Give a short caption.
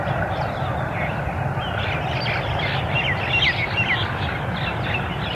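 A large flock of birds calling, with many short, high chirps and squawks overlapping, over a steady low rumble.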